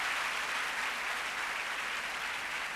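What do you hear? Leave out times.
Audience applauding steadily at the close of a speech.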